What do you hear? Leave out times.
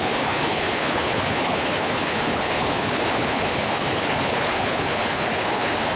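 Heavy rain pouring steadily onto a garden of banana plants and broad leaves: a dense, even hiss.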